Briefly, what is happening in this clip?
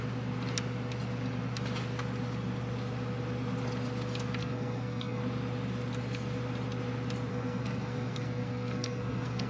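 Scattered, irregular small metallic clicks and clinks as a 15 mm wrench turns out the top idler pulley bolt, over a steady low hum.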